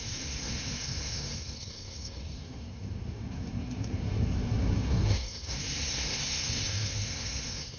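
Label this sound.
air brake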